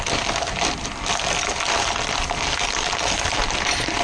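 Clear plastic zip bags of kit tools and parts being handled and opened, crinkling and rustling in a continuous run of small crackles.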